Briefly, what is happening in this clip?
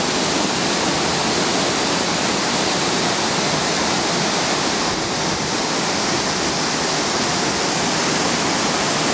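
Forest waterfalls and cascading streams running full after heavy rain: a loud, steady rush of falling and tumbling white water.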